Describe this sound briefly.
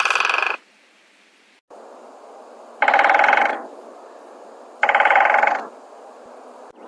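Great spotted woodpecker drumming.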